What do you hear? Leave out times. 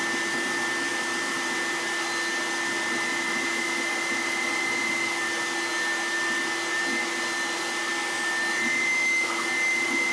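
Lowe's BucketMax shop vacuum switched on and running steadily, its motor making a steady high whine, drawing air through an Oneida Dust Deputy cyclone separator.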